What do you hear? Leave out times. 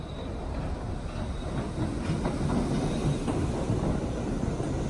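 R62A subway train running past an elevated station platform.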